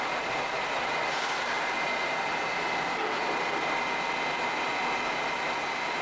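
R188 subway train standing in the station with its doors open, its equipment giving a steady hum with a thin high whine. A brief hiss comes about a second in, and a single click about three seconds in.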